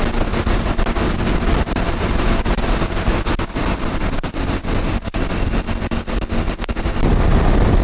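Riding a Bajaj Dominar 250 motorcycle at a steady cruise: its single-cylinder engine runs under heavy wind rumble on the microphone. The low rumble grows stronger near the end.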